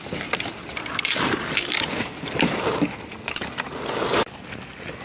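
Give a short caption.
Handling sounds of food preparation.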